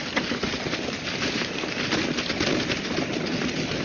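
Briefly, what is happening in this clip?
A Norco Sight mountain bike rolling fast down a rough dirt trail: steady tyre noise, with the bike clattering and rattling over roots and rocks.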